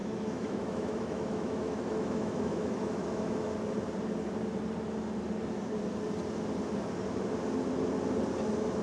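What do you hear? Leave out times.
Volvo EC380E tracked excavator's diesel engine running steadily at working revs while it loads a tipper truck, a constant engine drone with a steady hum.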